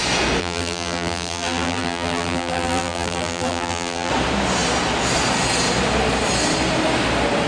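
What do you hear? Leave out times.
Vegetable flow-wrap packing machine running, a steady mechanical clatter over a low hum.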